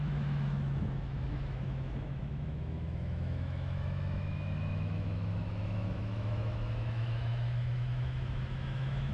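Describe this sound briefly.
Kawasaki inline-four motorcycle engine under way, with steady noise underneath.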